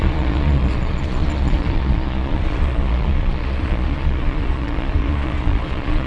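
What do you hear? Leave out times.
Steady riding noise from a moving bike: low road and wind rumble under a constant hum.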